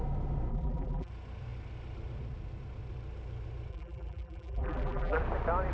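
Light aircraft's engine and propeller running steadily before the takeoff roll, a low droning hum heard from inside the cockpit. The sound drops in level about a second in and comes back louder near the end, when a voice starts.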